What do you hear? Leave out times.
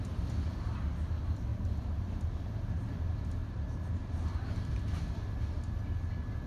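A bus heard from inside while it drives along the open road: a steady low engine drone and road rumble, with light rattles from the bodywork.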